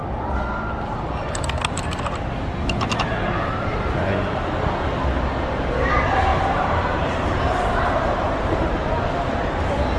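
Keys of a Crayon Shin-chan toy keyboard pressed by hand: a quick run of sharp clicks about one and a half seconds in, then two or three more a second later. People talk in the background throughout.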